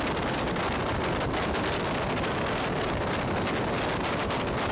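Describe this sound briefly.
Onboard sound of a VITA-01 race car's Toyota 1.5-litre four-cylinder engine at speed, accelerating along a straight to about 195 km/h, largely buried under heavy wind rush on the microphone.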